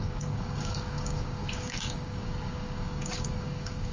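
Water poured in small amounts from a drinking glass into a bowl of crumbled curd cheese, heard as a few short trickles and splashes, the loudest about two seconds in.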